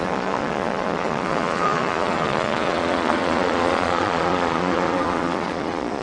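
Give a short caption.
A car engine running steadily as a car drives by.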